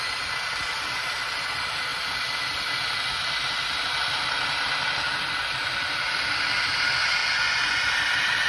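Z scale model trains running on the track: a steady hiss of tiny electric motors and wheels with a faint high whine that grows louder and rises slightly in pitch over the last few seconds.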